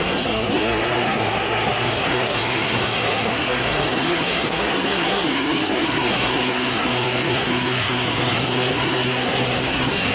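Diesel truck engine idling steadily: a constant low hum under an even hiss.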